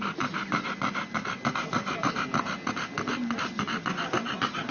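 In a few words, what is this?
dog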